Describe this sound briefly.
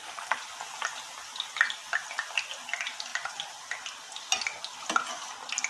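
Plantain slices sizzling in hot oil in a stainless steel pot: a steady hiss full of small crackles and pops. A slotted metal spoon now and then clinks against the pot as the fried pieces are lifted out.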